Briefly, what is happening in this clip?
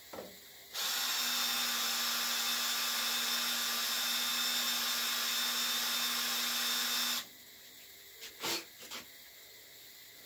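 Cordless drill boring a hole into a metal nozzle fitting clamped in a vise.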